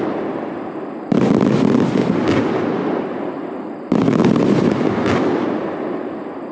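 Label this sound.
fireworks cake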